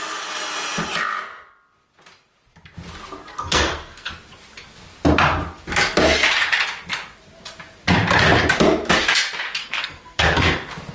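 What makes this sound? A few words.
cordless drill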